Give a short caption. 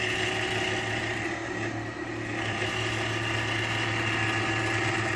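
Wood lathe spinning an alder blank while a turning tool cuts into it, throwing shavings: a steady scraping cut over the low hum of the lathe. The cut drops away briefly a few times as the tool comes off the wood.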